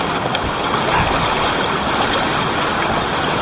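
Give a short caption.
Steady rush of shallow river water running fast over rocks, with a few splashes of feet wading through it.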